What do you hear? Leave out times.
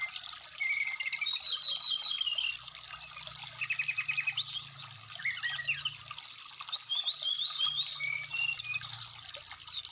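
Brown-chested jungle flycatcher (sikatan rimba dada coklat) singing a long, varied run of whistled phrases, slurred glides and quick trills, over the steady trickle of a running stream.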